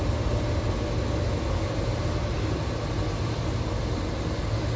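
Steady low rumble with a faint constant hum, from kitchen equipment running at the stove.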